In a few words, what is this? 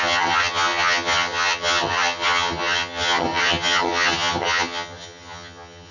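scraping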